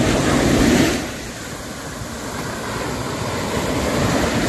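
Surf breaking on a sandy beach: the wash of a wave is loud for about the first second, then drops away and slowly builds again with the next wave.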